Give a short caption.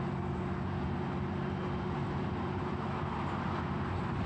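Interior of a Wright Pulsar single-decker bus cruising at steady speed.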